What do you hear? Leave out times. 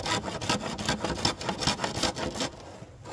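Hand saw cutting wood with quick, steady back-and-forth strokes, pausing briefly a few times.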